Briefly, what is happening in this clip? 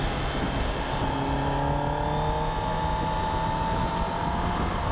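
Kawasaki Ninja ZX-10R's inline-four engine under riding load, its pitch rising under throttle and falling back several times, over steady wind rush.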